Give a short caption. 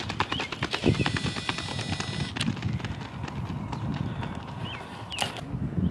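Quick footfalls of several sprinters slapping the rubber track as they drive out of the starting blocks.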